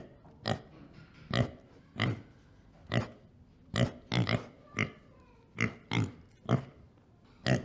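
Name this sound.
warthog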